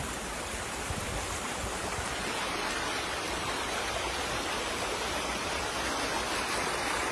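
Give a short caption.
Floodwater flowing fast down a street, a steady loud rushing of running water.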